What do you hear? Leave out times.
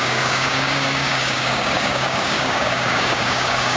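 Renault Duster 4WD's engine revving up and down as the car skids and drifts on wet mud, over a steady rushing noise.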